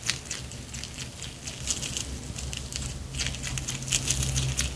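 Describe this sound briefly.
Prairie dog nibbling seeds off a millet spray: faint, quick crunching clicks that come in clusters.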